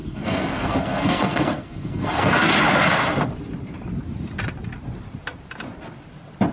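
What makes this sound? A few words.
plastic tote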